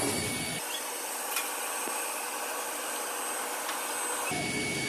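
Hot air laminating machine for EPE foam running: a steady rushing hiss from its hot air blower, with a thin high whine over it and a single tick about one and a half seconds in.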